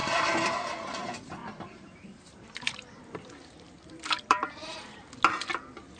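Raw chicken pieces tipped from a steel plate into a metal bowl of water: a burst of splashing and scraping for about two seconds, then a few sharp metal clinks with brief ringing as the plate knocks against the bowl and the last pieces drop in.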